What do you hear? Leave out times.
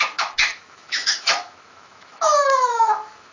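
African grey parrot calling in bursts with short pauses between.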